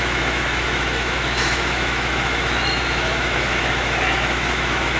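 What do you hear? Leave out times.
Steady low hum over a background of crowd noise.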